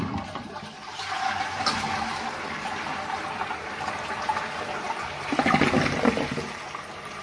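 Toilet flushing: a sudden rush of water that starts at once, then steady running water as the cistern empties and the newly fitted fill valve refills it, swelling louder about five and a half seconds in.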